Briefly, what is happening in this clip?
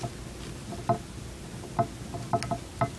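Dwarf hamster gnawing a cheese chew.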